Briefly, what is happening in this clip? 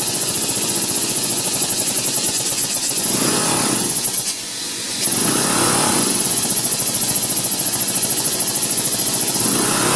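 Small homemade steam engine running under steam from its boiler, with a loud steady hiss of escaping steam and a fast mechanical running chatter.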